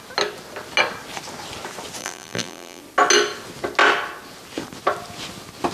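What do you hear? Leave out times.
Wrench and hand tools clinking and knocking on the cast-iron head of a DoAll milling machine: scattered sharp metallic clanks.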